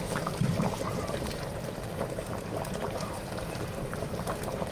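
Boiling water poured in a thin stream into a cast-iron pan of pork rib and canjiquinha stew, splashing and fizzing as it hits the hot food. A short thump comes about half a second in.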